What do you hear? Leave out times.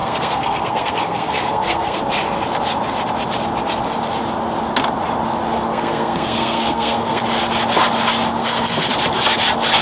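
Bristle detail brushes scrubbing soapy foam over engine-bay plastics and an intake tube.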